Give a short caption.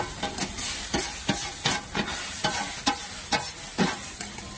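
Rice noodles sizzling on a hot iron griddle as two metal spatulas scrape and clack against the plate in quick, irregular strokes, over a steady high hiss.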